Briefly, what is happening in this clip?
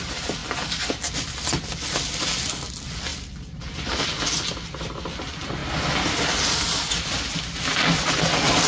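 Plastic bubble wrap rustling and crinkling as hands pull and handle it, with an occasional sharp click.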